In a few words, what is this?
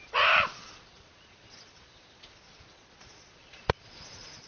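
raven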